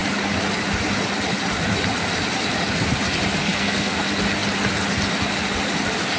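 Rohu fish and yogurt curry simmering in a kadai: a steady sizzle and bubble, over a steady low hum.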